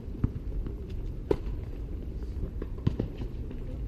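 Tennis rally on a hard court: a few sharp pops of the ball off rackets and court, the loudest about one and a half seconds in, over a steady low background rumble.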